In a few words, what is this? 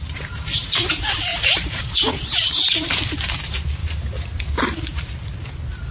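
leaves rustling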